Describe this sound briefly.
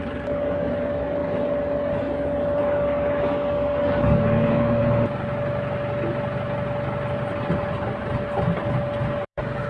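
JCB backhoe loader's diesel engine running steadily under work.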